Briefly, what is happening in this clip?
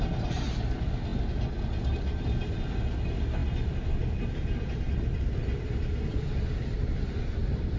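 Loaded freight train rolling past.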